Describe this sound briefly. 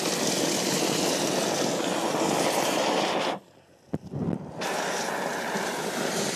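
Compressed air blasting into a burning fire pot: a loud, steady rush of air and fanned flames.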